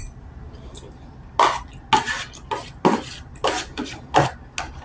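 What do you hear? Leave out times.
A metal utensil tapping and scraping in a plastic takeout tray while eating.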